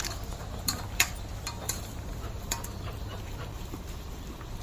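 Eating rice by hand from a stainless steel plate: scattered light clicks and taps as fingers mix and scoop the food against the plate, one a little louder just over a second in.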